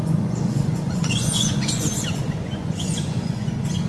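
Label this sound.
animal chirps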